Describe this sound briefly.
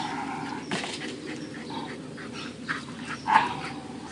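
Dogs playing.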